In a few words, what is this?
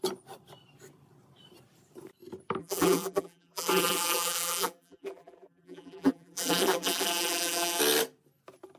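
impact driver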